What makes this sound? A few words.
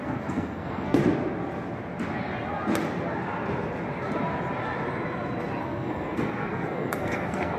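baseball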